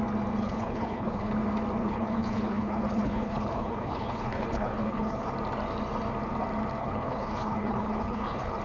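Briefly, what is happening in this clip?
Boat's outboard motor idling with a steady, even hum.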